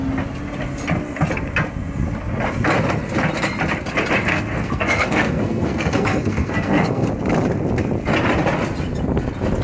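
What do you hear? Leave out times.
Caterpillar 336D hydraulic excavator's six-cylinder diesel engine running with a steady drone.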